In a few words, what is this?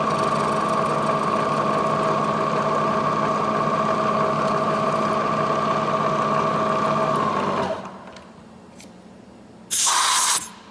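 milling machine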